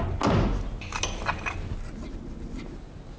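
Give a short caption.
Hand tools and metal suspension parts knocking, clicking and rubbing in irregular bursts as a new sway bar bushing and bracket are fitted and bolted up.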